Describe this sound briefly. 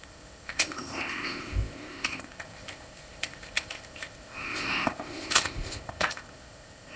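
Light handling noise from a desoldering handpiece and its cable: a few sharp clicks scattered through and brief rustling in two short stretches.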